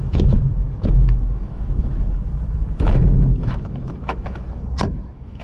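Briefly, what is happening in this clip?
Hollow plastic knocks and clunks as the cover of a combine harvester's engine air filter housing is pushed and worked back onto the housing by hand, several irregular knocks.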